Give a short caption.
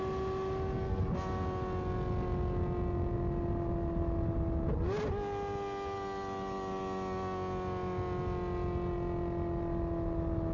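Ferrari 430 Scuderia's V8 through a straight-pipe exhaust, driving at a steady high note whose pitch drifts slowly. The note breaks briefly several times.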